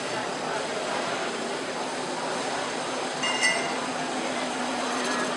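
A wood lathe turning a large bowl blank while a gouge cuts it, a steady rough hiss of shavings peeling off the spinning wood over the lathe's hum. A brief high squeak sounds a little past halfway.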